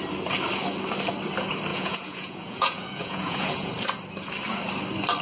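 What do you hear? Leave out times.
A hand squishing and turning fish pieces in a wet chilli-masala marinade in a metal bowl, with irregular knocks and scrapes against the bowl. A steady low hum sits underneath.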